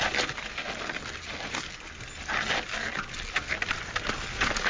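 Mountain bike rolling down a steep, rough trail: tyres crunching over dirt and rocks with irregular clattering knocks from the bike over the bumps, getting louder about halfway through.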